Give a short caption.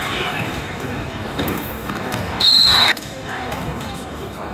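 Sounds of a volleyball rally in a school gymnasium: the ball being struck and players' and spectators' voices.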